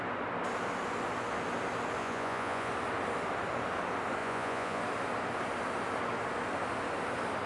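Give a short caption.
Compressed-air paint spray gun hissing steadily as it sprays.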